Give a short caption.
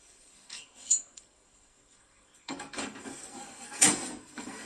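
Metal baking tray being slid onto the rack of a countertop electric oven, scraping and clattering.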